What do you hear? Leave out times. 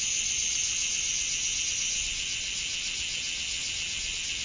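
Cicadas singing in a dense, steady, high-pitched summer chorus, its pitch shifting slightly now and then.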